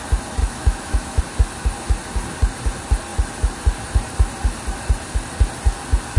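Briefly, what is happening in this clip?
Fingertip tapping a smartphone touchscreen over and over in a steady fast rhythm.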